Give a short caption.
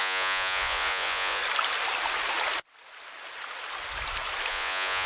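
A small mountain stream pouring in a little cascade into a pool: a steady rush and splash of running water.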